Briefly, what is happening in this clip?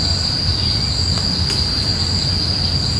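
Forest insects.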